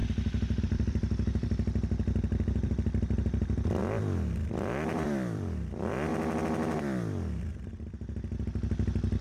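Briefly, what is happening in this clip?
KTM 990 Super Duke's V-twin engine idling steadily through LeoVince SBK Oval Evo II slip-on silencers.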